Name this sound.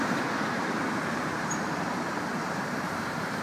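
traffic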